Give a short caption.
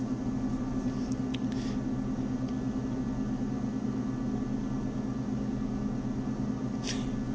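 Steady low hum of background room tone, with a few faint brief clicks.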